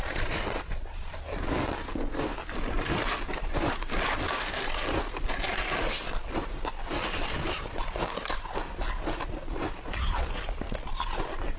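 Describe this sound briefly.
Close-miked biting and crunching of hard frozen buckwheat ice chunks: a dense, irregular run of sharp cracks and crackles as the ice breaks and is chewed.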